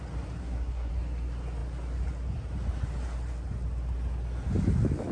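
Wind buffeting the microphone and water rushing past the hull of a sailboat under way, over a steady low rumble. A stronger surge of buffeting comes near the end.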